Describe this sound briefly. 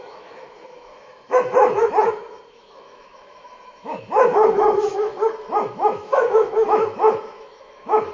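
Dog barking in about ten bouts of quick barks, with short quiet gaps between bouts.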